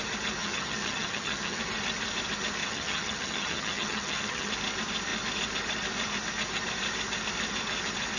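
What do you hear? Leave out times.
Centre lathe running steadily with an even mechanical hum while a taper is turned by hand-feeding the tool on the compound rest.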